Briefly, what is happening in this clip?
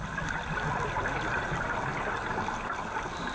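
Scuba diver breathing through a regulator, heard underwater: a hissing inhale through the demand valve.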